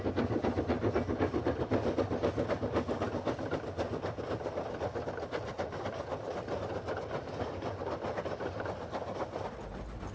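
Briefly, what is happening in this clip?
3 ft gauge steam tank locomotive chuffing in rapid, regular exhaust beats as it hauls a train past.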